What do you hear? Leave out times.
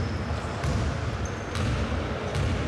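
A basketball dribbled on an indoor court, making repeated low thuds.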